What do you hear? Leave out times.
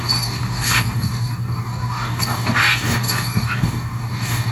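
Husky breathing and sniffing in a few short noisy huffs while playing, over a steady low hum.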